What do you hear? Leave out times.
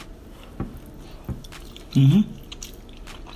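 Close-miked eating: biting into and chewing soft, sauce-covered seafood-boil shellfish meat, with small wet mouth clicks.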